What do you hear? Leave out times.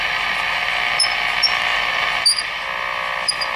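Zenith 6S527 tube radio's speaker giving steady static hiss between stations as the dial is turned.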